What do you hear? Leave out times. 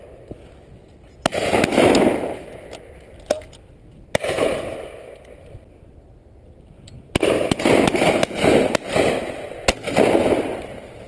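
Shotguns firing at driven pheasants: repeated shots in three bursts. Some are loud and close with a long rolling echo; others are fainter single cracks.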